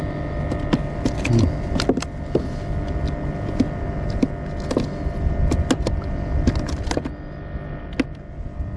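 Irregular light clicks and knocks over a steady low rumble and faint hum, from an angler handling a spinning rod and reel on a plastic fishing kayak.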